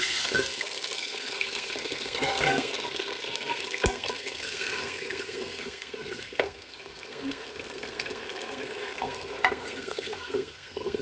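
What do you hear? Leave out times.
Raw chicken pieces going into hot oil in a clay handi.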